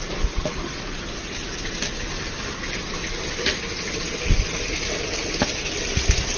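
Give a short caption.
Steady rush of flowing water, with a few dull footsteps on stone steps.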